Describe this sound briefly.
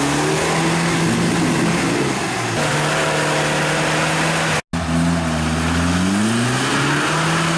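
Engines of off-road 4x4 vehicles revving hard, the pitch rising, holding and falling again and again as they drive through mud. Three abrupt cuts split the sound into four stretches.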